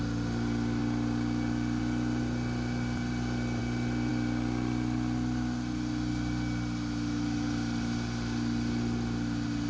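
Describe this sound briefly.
1968 Norton Commando's 750 cc parallel-twin engine running on the move at a steady speed.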